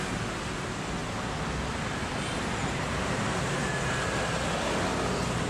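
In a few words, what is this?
road traffic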